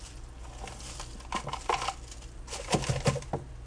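Crinkling and crumbling as a potting-soil root ball is worked loose from a flexible plastic nursery pot over a plastic bag, with bits of soil falling onto the bag. The sounds come in small irregular clusters over a steady low hum and are busiest in the second half.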